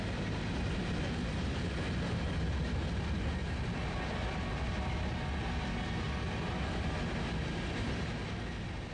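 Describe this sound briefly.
Freight train of covered hopper cars rolling past with a steady rumble and clatter of wheels on rail.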